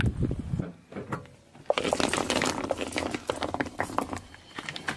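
Car tyre rolling over and crushing a printed cup on asphalt. It gives a sharp crack about two seconds in, then a run of crackles and pops as the cup gives way. Before that, a low rumble of the tyre on the road dies away within the first second.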